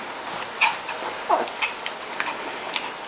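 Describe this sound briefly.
A Pomeranian and a Chihuahua play-wrestling on bedsheets.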